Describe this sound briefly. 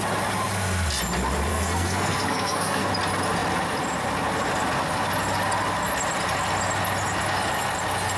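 Small Komatsu crawler bulldozer's diesel engine running under load as it pushes dirt.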